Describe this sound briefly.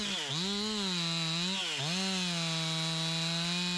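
Two-stroke chainsaw cutting oak.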